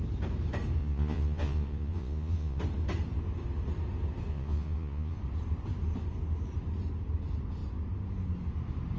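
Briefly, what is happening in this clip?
Container freight train rolling past, its wagon wheels clacking over the rail joints.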